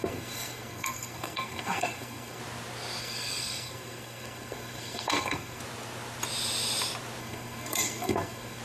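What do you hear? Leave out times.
Metal clinks and knocks as a differential carrier with its ring gear and bearing cups is set and seated into a cast aluminium Ford 8.8 IRS differential housing. A string of sharp knocks.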